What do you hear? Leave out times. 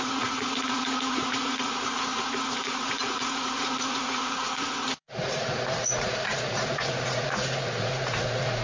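A metal spoon mixing chicken pieces in a wet spice marinade in a stainless steel bowl: soft squelching with scattered clicks and scrapes of the spoon against the bowl, over a steady low hum.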